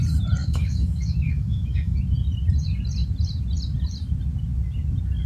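Birds chirping, with a quick run of short high notes about three seconds in, over a steady low rumble.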